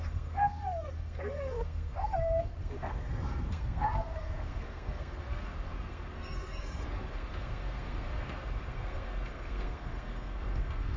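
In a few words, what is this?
dog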